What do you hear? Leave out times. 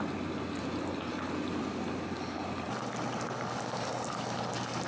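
Liquid in a kitchen: a steady watery hiss with small ticks.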